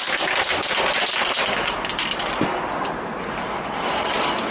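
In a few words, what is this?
spray paint can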